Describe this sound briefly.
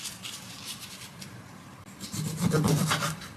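Paper towel rustling in a series of short bursts as green grapes are patted dry one by one.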